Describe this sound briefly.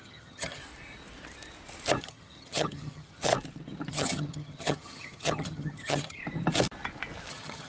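Food sizzling in an iron pan over a wood fire.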